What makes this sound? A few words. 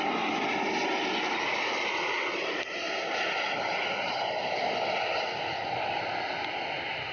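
jet engine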